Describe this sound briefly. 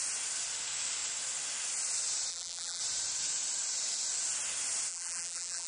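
Fine water spray from a watering nozzle, hissing steadily as the mist is played over young pomelo plants.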